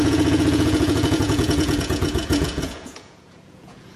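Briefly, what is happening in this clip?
Clicks and knocks of hands and tools on the quad.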